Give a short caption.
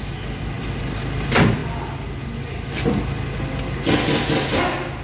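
Handling noises from working under the car: a few short knocks and rustling scrapes.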